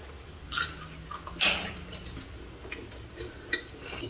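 Crunchy bites into a deep-fried spring roll: two sharp crunches just under a second apart, the second the loudest, followed by a few faint crackles of chewing.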